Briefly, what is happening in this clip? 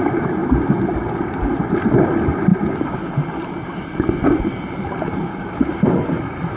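Underwater sound picked up by a diving camera: an irregular, crackly wash of water noise.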